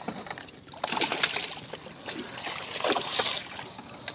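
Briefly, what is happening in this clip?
Water splashing in several bursts as a hooked giant snakehead (toman) thrashes at the surface beside the boat.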